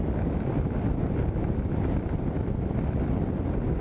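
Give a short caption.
Steady rush of wind buffeting a wing-mounted camera on a high-wing single-engine light aircraft rolling along the runway, mixed with the aircraft's engine and propeller noise.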